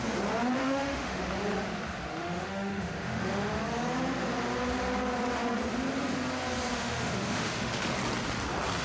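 2000cc-class race car's engine revving hard, its pitch rising and falling again and again, with tyre squeal as the car slides through a demo run.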